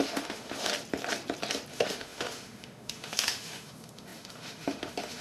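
Spoon stirring thick cornbread batter mixed with chili in a mixing bowl: a run of irregular scrapes and light knocks against the bowl.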